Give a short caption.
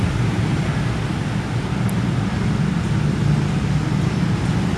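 Steady low rumble of an electric commuter train rolling slowly up to a level crossing, mixed with passing road traffic.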